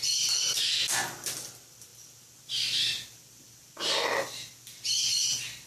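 Blue-and-gold macaws making short, rough calls, about five brief bursts spread over six seconds.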